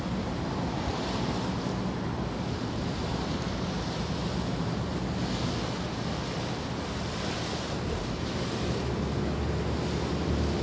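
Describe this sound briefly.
Small harbour passenger ferry, No. 18 Wakato Maru, running its engine and churning the water as it comes in to berth at a floating pier, with wind on the microphone.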